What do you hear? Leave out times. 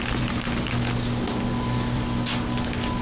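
Soft, scattered rustles and clicks of a plastic zip-top bag and a damp paper towel being handled close to the microphone, over a steady low hum.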